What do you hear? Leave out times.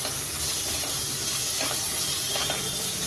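Onion, ginger-garlic and spice masala with fresh coriander and mint leaves sizzling steadily in oil in a metal pot, while a spatula stirs it with repeated short scrapes against the pot.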